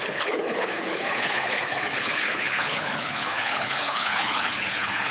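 Steady noisy rumble of a dark-ride car rolling along its track through the ride building.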